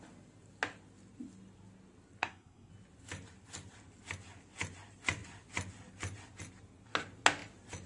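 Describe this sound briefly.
Kitchen knife chopping fresh mint leaves on a cutting board: sharp taps of the blade striking the board.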